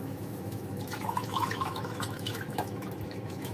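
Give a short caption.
Water poured from a mug into a pan of chicken drumsticks in masala, splashing into the sauce in several rounds, with the mug refilled from a plastic water bottle in between.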